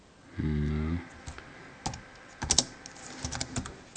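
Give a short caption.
Computer keyboard.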